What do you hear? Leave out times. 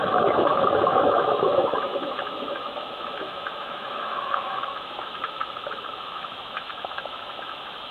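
Scuba diver breathing out through the regulator.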